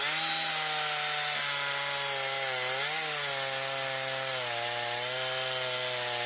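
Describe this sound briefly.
Husqvarna 480 CD two-stroke chainsaw cutting through a big hard beech log at full throttle with an Oregon 3/8 bar and chain. The engine pitch holds steady for most of the cut.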